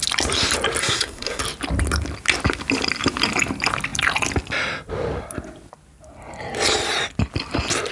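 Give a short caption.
Close-miked chewing of spicy tteokbokki and gopchang (intestines) in thick sauce: sticky, wet smacking and squelching mouth sounds, one mouthful after another.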